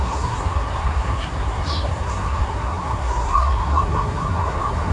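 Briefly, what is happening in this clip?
Small birds chirping and calling: many short high chirps and whistles, over a steady low hum.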